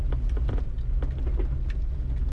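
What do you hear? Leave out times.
Low, steady engine and drivetrain rumble of a 4x4 crawling along a rough dirt trail, heard from inside the cab, with scattered knocks and rattles from the bumps.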